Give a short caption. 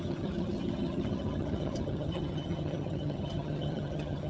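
Off-road tow truck's engine running at a slow crawl, rising and falling with the throttle, with frequent sharp clanks and rattles from the truck and its rigging as it carries a side-by-side slung from the boom over rough rock.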